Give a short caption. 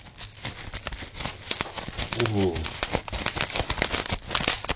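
Plastic bubble-wrap bag crinkling and crackling as it is handled and pulled open by hand, in a dense run of small crackles.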